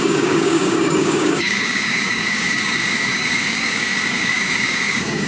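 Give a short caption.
F-16 fighter jet's engine running on the ground at idle: a steady high whine over a rushing noise, the sound changing abruptly several times.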